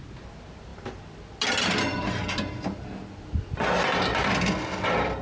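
Wire oven racks and metal baking trays rattling and scraping as the trays are slid into an oven. There are two spells of clatter, the first starting about a second in and the second about three and a half seconds in.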